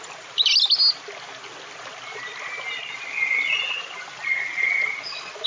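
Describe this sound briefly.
European robin singing.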